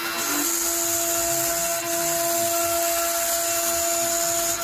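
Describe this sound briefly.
Onefinity CNC's router spindle running at 18,000 rpm, a single-flute up-cut spiral bit milling 3/8-inch cast acrylic.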